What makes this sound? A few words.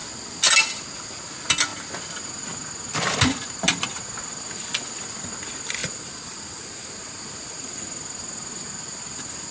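hoe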